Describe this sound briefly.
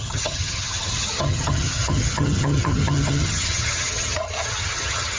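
Mutton sizzling as it fries in a metal karahi, with a wooden spatula scraping and knocking against the pan many times while chopped tomatoes and green chillies are added and stirred in. A steady low hum runs underneath.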